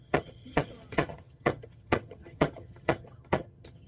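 Stack of Panini Prizm chrome baseball cards being flipped through by hand. Each card snaps or clicks as it comes off the stack, about two clicks a second.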